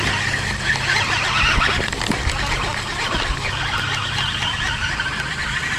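Baitcasting reel being cranked to wind in line with a small fish on, a steady gear whir that rises in pitch about halfway through and stops near the end.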